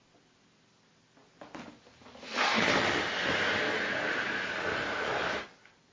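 Air rushing out of a large 24-inch latex balloon through its open neck as it is let down: a loud, steady hiss of about three seconds that cuts off sharply as the balloon empties. A few faint rubbery handling noises come before it.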